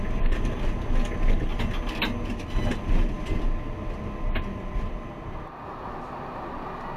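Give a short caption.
A tram running on street track, heard from the driver's cab: a steady rumble with a faint slowly rising motor tone.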